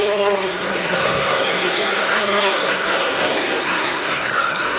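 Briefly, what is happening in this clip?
Small two-stroke racing minibike engines revving high as the bikes race past, their pitch rising and falling with throttle and as they pass. The sound breaks off abruptly several times.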